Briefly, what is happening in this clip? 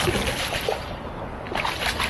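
Kingfish thrashing and splashing at the water's surface beside a kayak: a run of irregular sharp splashes and water crackle.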